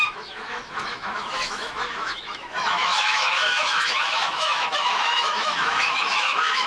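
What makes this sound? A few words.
duck flock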